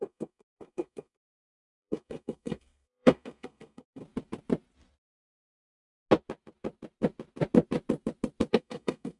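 Small hammer tapping along the edge of a leather wallet to close up freshly punched stitching holes before stitching. The taps come in three runs with short pauses between, the last run the quickest and longest at about five taps a second.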